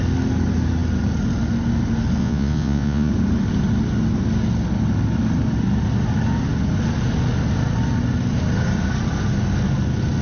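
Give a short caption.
ATV engine running steadily while riding, at a fairly even pace with only small rises and falls in pitch.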